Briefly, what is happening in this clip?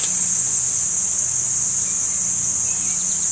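Insects in summer weeds making a steady, unbroken high-pitched drone.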